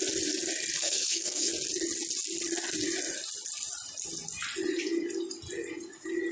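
Falafel patties (ta'meya) sizzling as they deep-fry in hot oil in a pan, the sizzle fading over the seconds. A low cooing repeats in the background.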